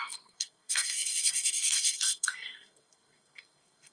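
Paintbrush bristles scrubbing paint onto a small ornament: a faint scratchy rustle lasting about a second and a half, with a few sharp clicks.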